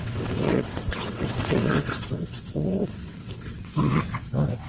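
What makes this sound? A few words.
puppy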